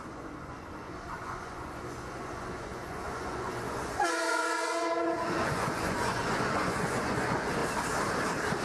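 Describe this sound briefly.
Metro-North electric commuter train approaching, its rolling noise growing louder.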